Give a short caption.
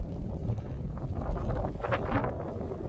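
Wind buffeting the microphone, a heavy low rumble.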